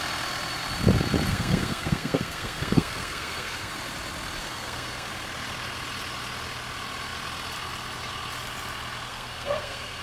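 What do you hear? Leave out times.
New Holland T4 tractor's diesel engine running steadily as it drives across the field with a boom sprayer working.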